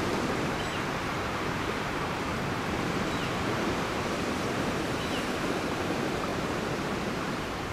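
Steady outdoor ambience: an even, low rushing noise with no distinct events, and a few faint high chirps every couple of seconds.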